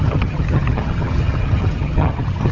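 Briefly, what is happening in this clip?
Wind buffeting the microphone over the rattle and rumble of a mountain bike descending a dirt and leaf-litter trail, with many small clicks and knocks as the bike runs over bumps.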